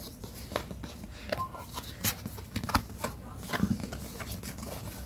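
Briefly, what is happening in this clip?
Uno Flip playing cards being fanned and slid against one another: faint, scattered clicks and soft card snaps.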